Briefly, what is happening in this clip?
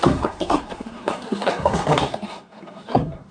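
Packaging being handled during unboxing: irregular crinkling, rustling and light knocks of plastic wrapping and box parts.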